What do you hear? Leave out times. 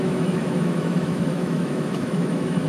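Feller buncher's diesel engine running steadily, heard from inside its cab, with a few brief knocks from the working machine.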